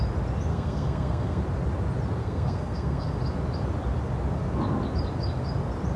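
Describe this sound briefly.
Outdoor zoo ambience.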